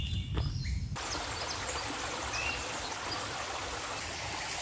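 Steady rushing of a small forest creek over rocks, starting abruptly about a second in. It is preceded by a hiker's footsteps and a short bird chirp.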